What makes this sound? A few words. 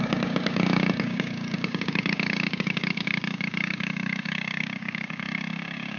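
go-kart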